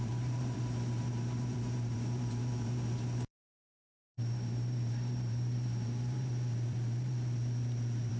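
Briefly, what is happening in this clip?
Aircraft engines heard from inside the passenger cabin.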